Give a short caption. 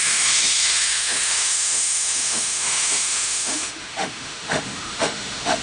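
Steam engine of the Beyer Peacock narrow-gauge tank engine 'The Earl' starting a train.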